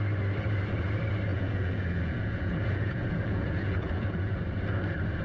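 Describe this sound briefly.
Dirt-track race car engines running at speed on the track, the pitch climbing and falling again and again as the throttle is opened and eased off, over a steady low drone.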